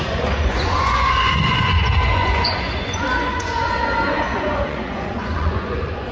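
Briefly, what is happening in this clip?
Indoor volleyball play on a hardwood court.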